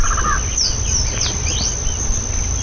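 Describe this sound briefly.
Wild birds calling.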